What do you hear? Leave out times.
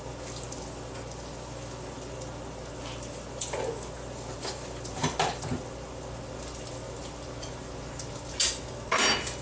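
Scattered clinks and knocks of dishes, containers and utensils being handled on a kitchen counter, about eight in all.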